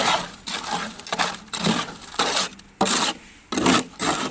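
A trowel scraping wet concrete out of a wheelbarrow's tray: a gritty rasping scrape repeated in strokes roughly every half second to second.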